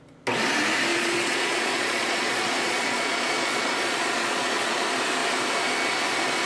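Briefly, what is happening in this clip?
A 6-horsepower, 16-gallon wet/dry shop-vac switched on.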